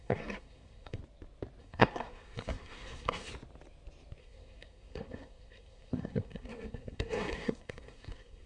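Hands fitting a red watch presentation box back into its snug outer box: a scattered series of light taps, knocks and short scrapes of card and leatherette.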